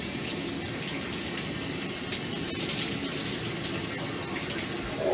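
Bath water scooped with a plastic bowl and poured over a dog in a bathtub, splashing steadily; about four and a half seconds in, a louder, fuller gush of water starts.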